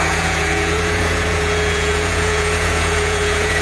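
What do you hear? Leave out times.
A steady low hum made of several constant tones, with four brief, faint calls above it.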